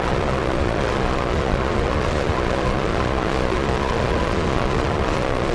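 Aircraft carrier's anchor chain paying out as the anchor is lowered: a loud, steady rumbling noise with no separate clanks.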